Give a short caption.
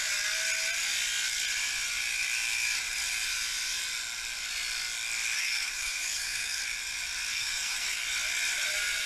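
Electric sheep-shearing handpiece whirring steadily as its comb and cutter work through a lamb's fleece.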